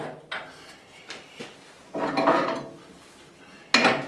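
Irregular metal clanks and scrapes as the wood lathe's cast-iron fittings are adjusted by hand with tools, about six knocks with the two loudest near the end.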